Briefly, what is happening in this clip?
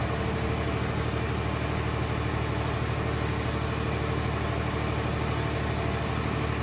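Steady hum of heavy hydraulic machinery running: the grab and the scrap car shell baler.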